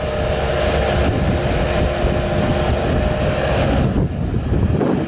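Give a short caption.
Bobcat 863 skid steer's four-cylinder diesel engine running.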